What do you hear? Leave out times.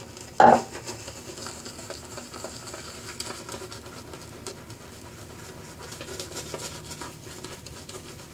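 Boar-bristle shaving brush scrubbing lather onto a bearded face: a faint, continuous bristly scratching.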